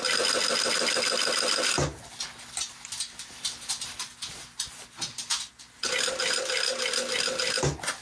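Industrial straight-stitch sewing machine running in two bursts of about two seconds each, sewing a facing onto a knit neckline, each burst ending with a short knock as the machine stops. Faint fabric-handling ticks between the bursts.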